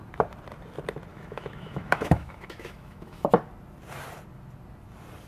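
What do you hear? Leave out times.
Cardboard retail box being handled and opened: a series of light knocks and taps.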